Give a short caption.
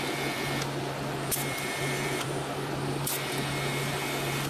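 TIG welding arc buzzing steadily with a hiss as a threaded stud is welded onto a steel disc, with a few short clicks.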